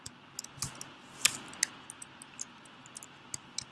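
Typing on a computer keyboard: scattered, irregular keystroke clicks, a few a second, with short pauses between them.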